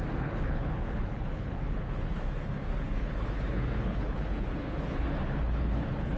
Altstadt, Düsseldorf, Deutschland - Düsseldorf, parking garage
Inside an almost empty parking garage. The deep resonating sound of car motors in the distant, steps and a car starting and exiting the level.
This recording is part of the exhibition project - sonic states
soundmap nrw - topographic field recordings, social ambiences and art places